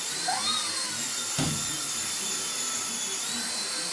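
Small propeller motor of a light-up flying ball toy whining steadily as it hovers, its pitch shifting slightly now and then. A single short knock about one and a half seconds in.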